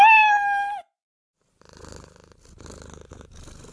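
Domestic cat meowing once, a short loud call that falls slightly in pitch, then purring in three slow swells.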